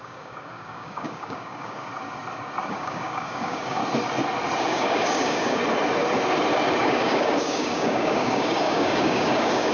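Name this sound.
train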